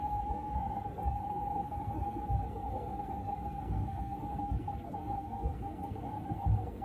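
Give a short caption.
Airliner cabin noise during the descent to landing: a steady low rumble of engines and airflow with a constant mid-pitched whine, and a few low thumps.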